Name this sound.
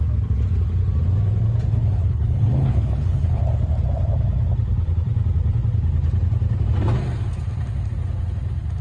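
UTV engine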